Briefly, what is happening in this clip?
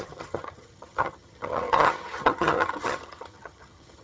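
Hands unpacking a cardboard box: flaps folded back, cardboard and packaging rustling and scraping, and light knocks as the plastic parts of a hand-pump brake bleeder are lifted out and set down.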